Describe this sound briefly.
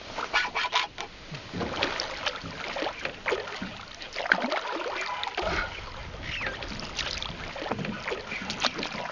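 Water splashing at the surface of a calm river, where a fish breaks the surface, with birds calling.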